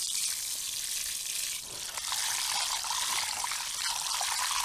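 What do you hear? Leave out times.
Tap water running and splashing into a plastic bowl of basmati rice while a hand rubs the grains to rinse off the starch.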